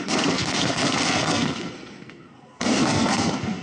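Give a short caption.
Police weapons firing on a protest crowd, likely tear-gas launchers.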